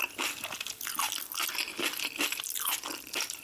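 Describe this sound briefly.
Close-miked chewing and wet mouth clicks of someone eating sauce-covered seafood boil, king crab and shrimp.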